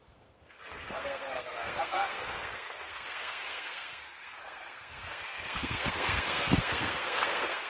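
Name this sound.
ocean waves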